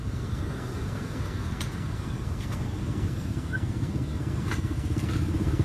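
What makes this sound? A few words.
engine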